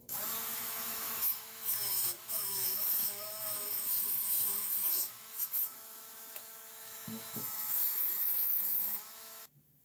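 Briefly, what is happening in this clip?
Bench grinder running with a wire wheel scrubbing rust off the metal parts of a 1940s toy piano: a steady motor hum under a harsh scratching hiss.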